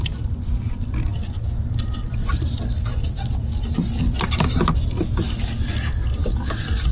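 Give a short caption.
Plastic wiring harness and loom being handled.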